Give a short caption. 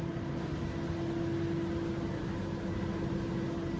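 Street sweeper running steadily.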